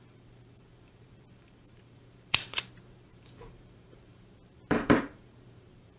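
Sharp clicks and snaps of small objects being handled: a quick pair about two and a half seconds in, a fainter one soon after, and a louder pair about five seconds in, over a faint steady hum.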